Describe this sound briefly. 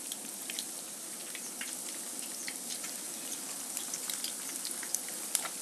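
Flour-coated fish pieces deep-frying in hot oil in a frying pan: a steady sizzle with frequent sharp crackles and pops of spitting oil.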